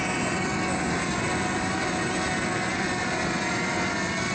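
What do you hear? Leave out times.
DJI Mavic Mini quadcopter's propellers and motors buzzing steadily as it hovers just after takeoff.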